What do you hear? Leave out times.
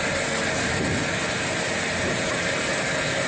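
A 1992 Okuma LB-25 CNC lathe running under power: steady machine noise with a faint high whine through it.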